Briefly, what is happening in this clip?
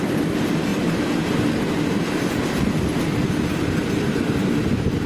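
Class 37 diesel locomotive's English Electric V12 engine running under power, a steady heavy drone heard from the coach right behind it, with wheel clatter over rail joints.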